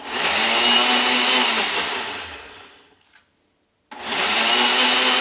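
Personal blender pulsing an oatmeal batter smooth, in two runs: the motor spins up, runs about two seconds and winds down, then starts again about four seconds in.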